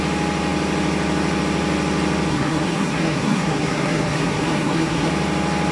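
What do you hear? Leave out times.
Steady drone of a ship's engine-room machinery running: an even hum with a few fixed tones and no change in level.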